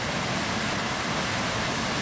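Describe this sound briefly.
Case IH 9250 Axial-Flow combines running steadily while harvesting corn with a 16-row corn head, the nearest one unloading on the go into a grain cart pulled by a tracked tractor. Loud, even machinery noise with a thin high whine over it.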